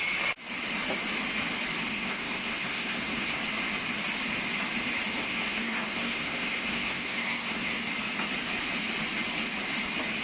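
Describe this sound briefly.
Large vertical band saw running and cutting wood, a steady high hiss and whine with no let-up.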